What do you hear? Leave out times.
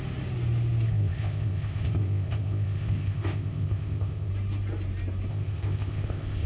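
Toyota FJ Cruiser's 4.0-litre V6 engine pulling at low revs while crawling over rough off-road ground.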